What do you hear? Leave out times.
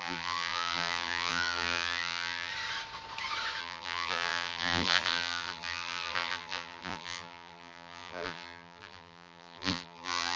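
Kyosho Mini-Z 1:28-scale electric RC cars racing, their small motors and gears whining high and gliding up and down in pitch with the throttle, with tyre squeal.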